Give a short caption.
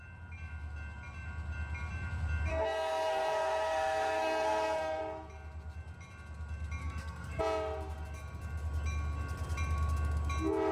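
Diesel freight locomotive sounding its multi-chime air horn in the grade-crossing pattern as it approaches.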